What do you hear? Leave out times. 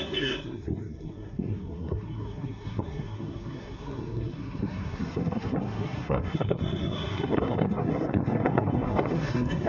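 Steady road-traffic noise with wind on the microphone, broken by about five short, high-pitched horn toots.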